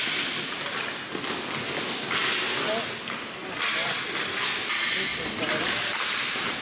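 Hockey play: skates scraping in long hissing strokes, with sharp slaps and knocks of sticks and puck.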